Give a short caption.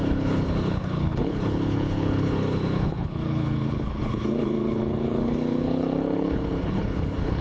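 Honda VFR800 FI's V4 engine running under way, heard from on board the motorcycle, its revs dropping and climbing again several times as the throttle is rolled off and opened.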